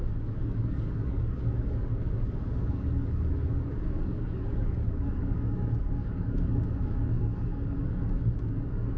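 Steady low rumble of a moving vehicle, with a faint steady hum in it.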